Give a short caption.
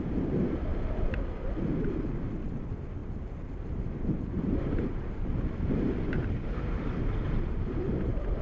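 Wind buffeting the microphone of a camera on a paraglider in flight.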